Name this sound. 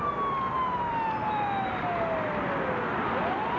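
police siren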